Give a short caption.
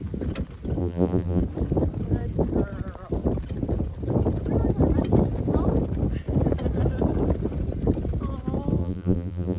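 Wind buffeting the microphone while a horse-drawn cart is driven across open ground.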